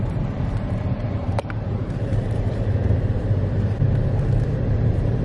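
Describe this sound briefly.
Inside a moving car: a steady low rumble of engine and tyres on an unpaved road.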